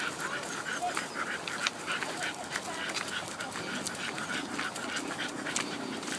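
Dogs panting on a walk, a quick run of short breaths, with light clicks and scuffs of steps on the paved path.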